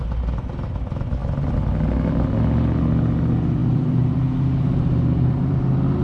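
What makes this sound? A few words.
car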